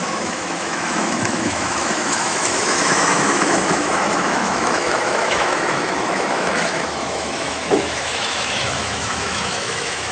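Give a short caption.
Hornby model train running around the layout: motor whirring and wheels rattling over the rail joints.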